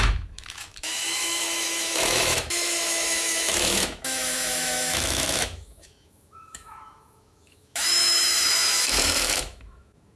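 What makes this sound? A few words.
drill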